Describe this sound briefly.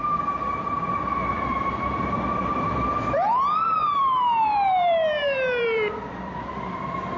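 FDNY fire engine and ladder truck sirens wailing, rising and falling in pitch as the rigs pull out and drive past.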